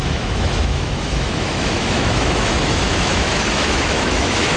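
Wind buffeting a camcorder microphone: a loud, steady rumbling hiss that gusts slightly, heaviest in the low end.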